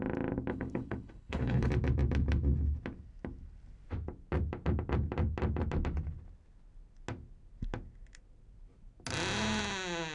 A wardrobe's wooden door opening with three different creaking/squeaking sounds, recorded on Zoom H2.